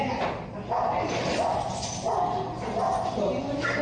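Indistinct voices with a dog vocalising, a pattern of short pitched sounds coming and going.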